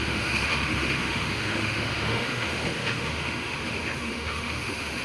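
Distant diesel engines of a backhoe loader and a tractor running, a steady low rumble under an even hiss; the rumble eases a little about two seconds in.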